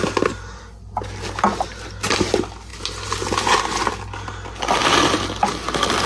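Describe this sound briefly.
Coarse pink rock salt crystals poured from a plastic bag into a clear plastic grinder chamber.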